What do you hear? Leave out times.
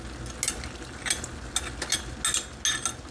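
A metal spoon clinking and scraping against a glass measuring cup, a dozen or more sharp clinks, as a thick ketchup sauce is scraped out into a skillet of browned ground turkey.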